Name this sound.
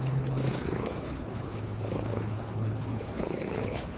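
cat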